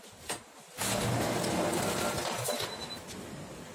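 Canon imageRUNNER 5050 photocopier running off a single test copy: about a second in, its feed and print mechanism starts up with a noisy whir and several clicks, dying down after about two seconds.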